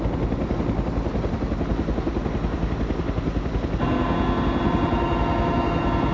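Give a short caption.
Helicopter running steadily, its rotor and engine noise pulsing fast.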